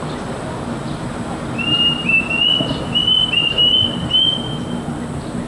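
Plaintive cuckoo singing a run of about six short clear whistles over some three seconds, the series edging up in pitch.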